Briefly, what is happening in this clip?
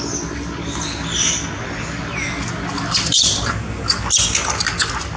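Long-tailed macaques screaming during a chase.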